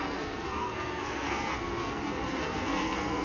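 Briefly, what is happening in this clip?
Pack of 410 sprint cars' V8 engines running laps on a dirt oval, a continuous loud engine howl whose pitch keeps rising and falling as the cars accelerate and lift around the track.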